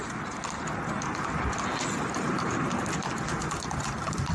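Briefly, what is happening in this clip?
Two horses walking on tarmac, their hooves clip-clopping in a quick, uneven run of sharp knocks.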